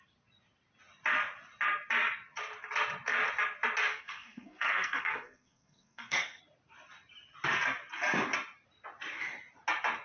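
Irregular knocks, clicks and scrapes of a spoon, a plastic tub and a plastic cup being handled on a metal tray while powdered milk is mixed, starting about half a second in.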